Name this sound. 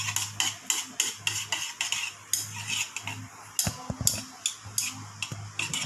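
utensil on bowl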